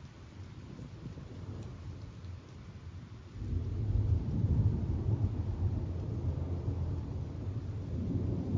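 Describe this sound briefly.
Rolling thunder over steady rain.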